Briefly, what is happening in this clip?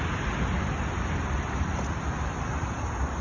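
Steady outdoor noise of road traffic rumble and wind on the microphone.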